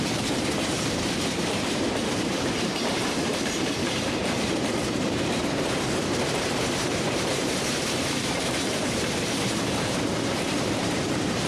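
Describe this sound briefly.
Long freight train of tank cars, boxcars and open wagons rolling past close by.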